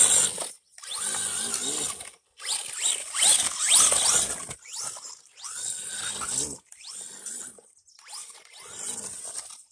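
1/16 Vatos Spirit (Q901) RC truck's 5900kv brushless motor whining in about six short full-throttle bursts with brief gaps, the pitch rising as it spins up each time, while the tyres churn and spray loose sand.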